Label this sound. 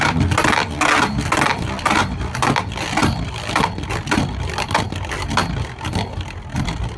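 spinning top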